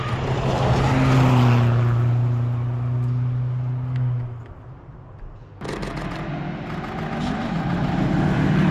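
Rally car engines passing on a stage. One car's engine gets louder to a peak about one and a half seconds in, then fades. After an abrupt cut about five and a half seconds in, a second car's engine approaches and grows louder toward the end.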